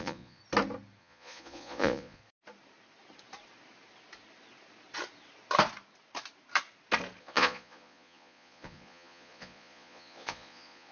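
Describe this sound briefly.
A large knife chopping into and splitting bamboo poles.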